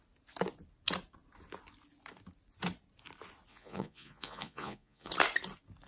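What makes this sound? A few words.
slime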